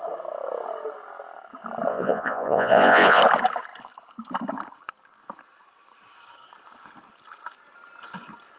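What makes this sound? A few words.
scuba bubbles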